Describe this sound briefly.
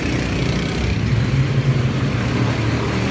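Quad bike engines running at low speed, a loud, steady drone throughout.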